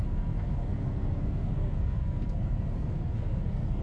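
Semi truck's diesel engine running at low speed, a steady low rumble heard inside the cab as the truck rolls slowly.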